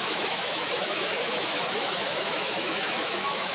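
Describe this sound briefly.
Steady outdoor background hiss with no distinct bird call.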